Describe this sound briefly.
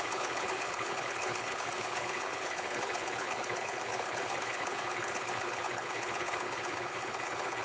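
Electric domestic sewing machine running at a steady speed, sewing a line of stitches through hammock fabric.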